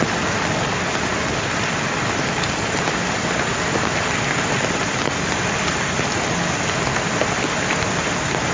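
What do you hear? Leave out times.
Steady rain falling, with scattered drops ticking sharply now and then.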